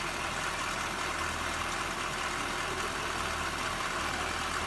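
The noisy torque tube of a 2005 Corvette C6 automatic, heard close at the housing's open inspection hole with the driveshaft spinning inside, over the running engine: a steady mechanical drone with a low hum underneath. The noise is the sign of a worn torque tube that needs rebuilding.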